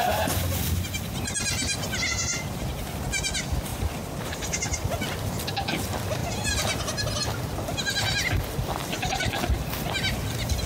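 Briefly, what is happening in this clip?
Goat kids bleating again and again.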